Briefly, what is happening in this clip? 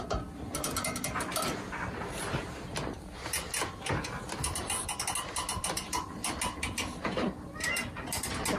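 Wire pet cage rattling and clicking in rapid, irregular runs as kittens paw at a feather wand toy pushed through its bars.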